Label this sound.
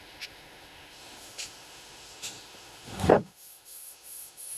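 chirping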